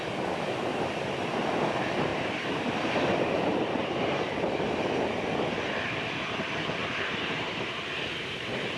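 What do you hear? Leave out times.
Twin jet engines of an Airbus A320-family airliner running at low power.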